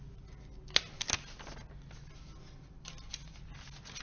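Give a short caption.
Sheets of paper being handled and shuffled at a lectern close to a microphone.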